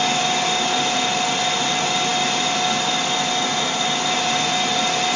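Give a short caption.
Large engine lathe running steadily, spinning a heavy steel workpiece, with a constant machine noise and two steady whining tones, one mid-pitched and one high.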